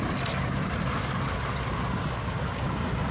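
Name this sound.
diesel locomotive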